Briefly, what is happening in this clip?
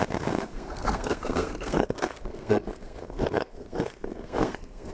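Biting into and chewing a mouthful of shaved ice: a dense crackling as the large bite is taken.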